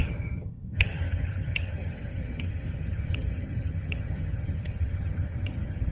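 Fingers snapping a steady beat, about ten even snaps a little under a second apart, counting out a slow exhale. From about a second in they sound over a soft, steady 'fff' hiss of breath let out through the lips.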